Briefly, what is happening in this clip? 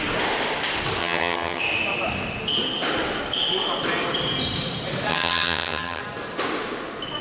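Squash rally: the ball struck by rackets and smacking off the court walls in sharp repeated hits, with sneakers squeaking on the hardwood court floor.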